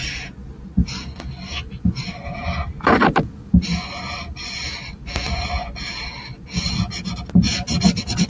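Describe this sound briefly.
Highlighter marker rubbed back and forth on paper to color in a shape, a series of faint squeaky strokes.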